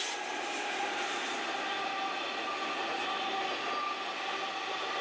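Long train of empty iron ore wagons rolling past at speed behind a Class 15E electric locomotive: a loud, steady roar with several steady ringing tones running through it.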